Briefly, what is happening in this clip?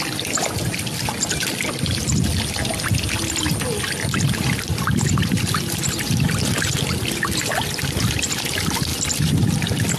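Shallow muddy water splashing and trickling.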